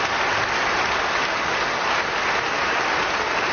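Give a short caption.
Concert audience applauding steadily, with no break.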